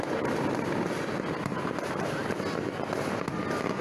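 Distant fireworks and firecrackers going off in a dense, continuous barrage, countless bangs and crackles blending into a steady din.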